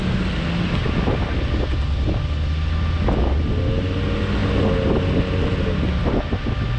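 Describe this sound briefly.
Mitsubishi Pajero driving over soft sand dunes, with the engine revving up and down under dense rumble and wind buffeting the microphone.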